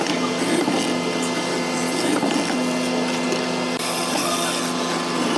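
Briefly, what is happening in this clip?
Hollow-chisel mortiser running with a steady motor hum while its square chisel and auger are plunged repeatedly into a wooden frame piece, with uneven rasping and crunching bursts as the bit chews out the wood.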